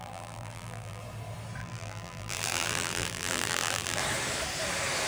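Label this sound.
paint spray gun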